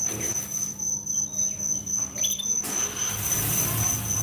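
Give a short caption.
An insect, cricket-like, trilling steadily: a fast, even, high-pitched pulse that does not change.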